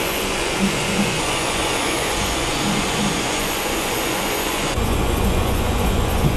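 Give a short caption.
Elegoo OrangeStorm Giga large-format FDM 3D printer running: a steady whoosh of cooling fans with the print head's motors moving.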